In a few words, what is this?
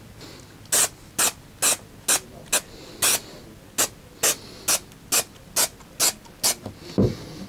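spray adhesive can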